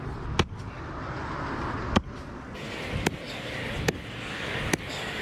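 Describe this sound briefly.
A long-handled digging tool striking into a fence-post hole choked with tree roots.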